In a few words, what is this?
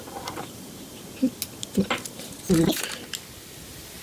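plastic frame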